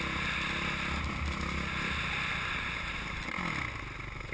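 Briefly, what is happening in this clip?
Dirt bike engine revving hard, its pitch rising and falling through the gears, heard from a camera on the bike along with rushing wind and rattle over the bumps.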